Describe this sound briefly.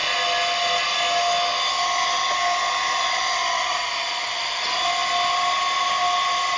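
Small electric water pump motor running with a steady high whine while it is primed by hand, water being poured into its priming port because its suction hose drained through a leaky foot valve.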